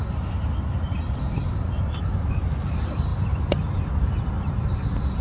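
Steady low outdoor rumble, with one sharp click about three and a half seconds in.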